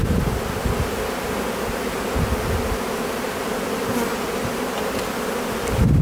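A honeybee colony buzzing steadily around an opened hive as its frames are lifted out. About five and a half seconds in, wind buffets the microphone with a low rumble.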